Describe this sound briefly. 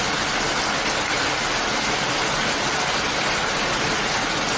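Steady rainfall: an even, unbroken hiss of rain with no change in strength.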